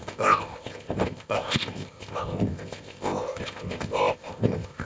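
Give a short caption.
Running footsteps through grass and brush with the rattle of a handheld phone, broken by repeated short cries.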